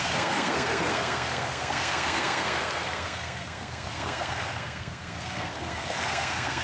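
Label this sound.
ocean waves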